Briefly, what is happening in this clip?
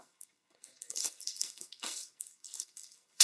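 Plastic packaging rustling and crinkling as it is handled.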